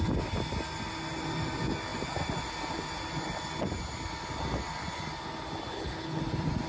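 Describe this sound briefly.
Heavy diesel engine of a National Crane boom truck running steadily at idle while set up for a lift, with a few scattered knocks and clunks.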